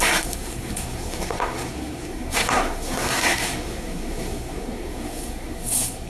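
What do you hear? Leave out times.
Metal spoon scooping dry yerba mate from a plastic tub and tipping it into a mate gourd.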